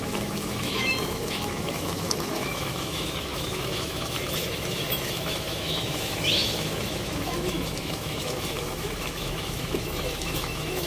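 A pot of fish adobo simmering: the sauce bubbling steadily with small pops and crackles. Two short high chirps come through, a faint one about half a second in and a louder one near the middle.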